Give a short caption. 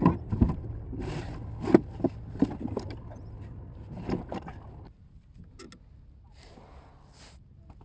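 Irregular knocks and clatter of oars and gear aboard a wooden Mirror dinghy.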